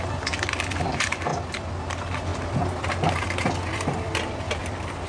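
Wooden chopsticks clicking and a paper air-fryer liner crinkling as marinated chicken wings are placed into the air fryer basket, over a steady low hum.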